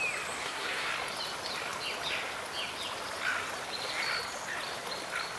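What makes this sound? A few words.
duck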